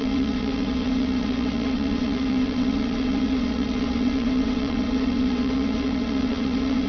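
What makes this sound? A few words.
amplifier drone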